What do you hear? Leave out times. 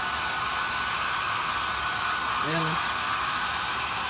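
Handheld hair dryer blowing steadily on a wet puppy: an even rushing hiss of air with a faint steady high whine from its motor.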